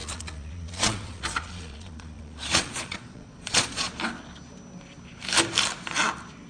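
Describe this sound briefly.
Chef's knife slicing through a giant green onion stalk on a plastic cutting board: about ten irregular cuts, each a short crisp stroke as the blade goes through and meets the board.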